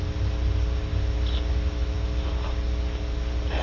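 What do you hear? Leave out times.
Barn owls calling during mating.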